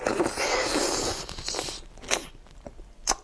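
Close-miked biting and chewing of raw langoustine (Norway lobster) tail: a dense noisy stretch of about two seconds, then wet clicking mouth sounds near the end.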